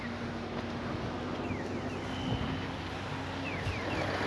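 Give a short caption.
Traffic on a wet city road: cars and buses running, their tyres hissing on the wet asphalt over a steady engine hum, with wind on the microphone.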